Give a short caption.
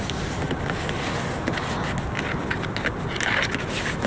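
Hands rubbing and pressing a piece of cardboard packaging down onto an inked gel printing plate, burnishing it to lift the paint off as a print.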